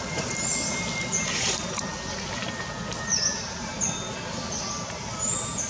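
Outdoor woodland ambience: a steady low rumble under frequent short, high bird chirps, with one sharp click a little over one and a half seconds in.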